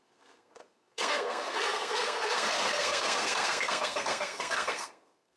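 Chevrolet El Camino's engine being cranked by the starter, starting about a second in and running for about four seconds with a fast, even pulsing before it stops, without catching: a no-start, though the mechanic says it is getting fuel and spark.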